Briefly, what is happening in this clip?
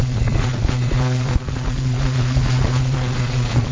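Zion EX700 multicopter's electric motors and propellers humming steadily in flight, heard through its onboard camera, with a thin high whine above; the pitch rises briefly a few times as the throttle changes.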